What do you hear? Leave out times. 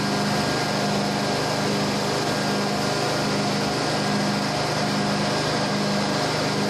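Electric rotary carpet-extraction tool running on carpet, hooked to a truckmount's vacuum hose: a steady motor hum over the hiss of suction.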